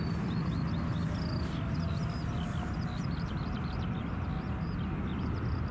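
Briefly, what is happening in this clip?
Steady, distant rumble of a twin-engine jet airliner's engines on the runway. Small bird chirps come and go over it.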